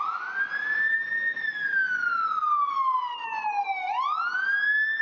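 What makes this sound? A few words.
ambulance siren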